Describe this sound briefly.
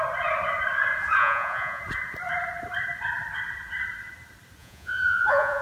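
A pack of hunting hounds baying in full cry, many voices overlapping at different pitches.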